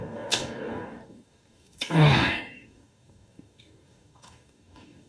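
A woman breathing out audibly, then letting out a breathy, voiced sigh about one and a half seconds in that falls in pitch, after a sip of drink. Faint small clicks and rustles follow as she picks at food with her fingers.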